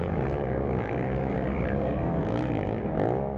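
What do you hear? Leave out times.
MX1-class motocross bikes racing on the track, their engines revving up and down with overlapping, constantly shifting pitches.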